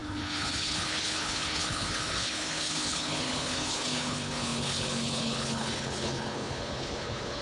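Turbocharged LS1 V8 of a Holden VY SS Commodore held at high revs in a powerskid, with the rear tyres spinning and smoking. The engine note holds steady with slow drifts in pitch, over a loud hiss of tyre noise.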